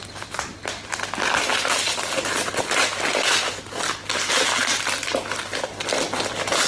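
Wrapping paper crinkling and rustling in irregular bursts as a gift is unwrapped by hand, the loudest crinkle near the end.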